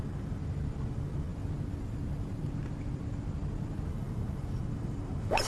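A golf driver striking a teed-up ball: one sharp crack about five seconds in, over a steady low background rumble.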